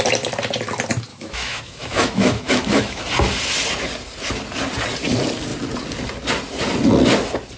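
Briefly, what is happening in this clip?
A green epoxy sponge loaded with suds squeezed and worked by gloved hands in a basin of soapy cleaning liquid: wet squelches and crackling foam with sharper peaks at each squeeze.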